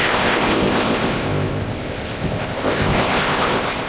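Surf on a beach: two swells of rushing wave noise, one at the start and another about three seconds in.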